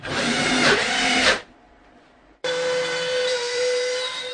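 Cordless drill driving a screw into a plywood sheet for just over a second. About a second later a CNC machine's Makita trim router starts up suddenly and runs at a steady whine.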